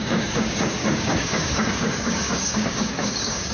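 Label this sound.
steam train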